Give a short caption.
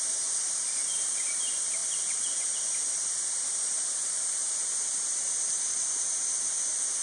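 A steady, high-pitched insect drone fills the forest, with a few faint, short bird chirps here and there.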